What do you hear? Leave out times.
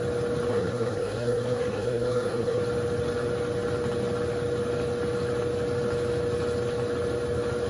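Consul Super Cargo CWL10A top-loading washing machine on its final spin cycle: motor and basket spinning at a steady speed, a constant whir with a steady mid-pitched hum.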